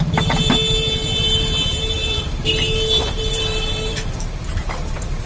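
Clinks of steel spice jars and lids being handled, two sharp ones near the start, over a low steady rumble. A high steady tone sounds twice, for about two seconds and then about a second and a half.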